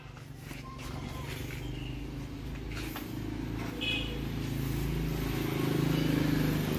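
A motor vehicle engine running steadily, a low hum that grows gradually louder.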